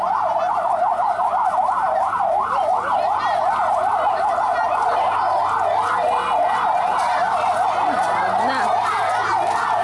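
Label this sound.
siren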